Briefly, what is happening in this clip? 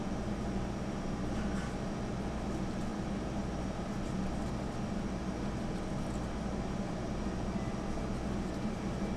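Steady mechanical hum of a running machine.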